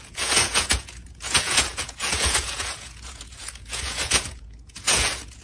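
Thin plastic bag crinkling and rustling in quick, irregular spells as a kitten pounces and scrambles on it.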